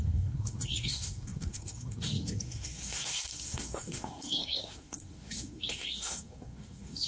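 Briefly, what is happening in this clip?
Small birds chirping repeatedly in short calls, with a few brief low rumbles on the microphone.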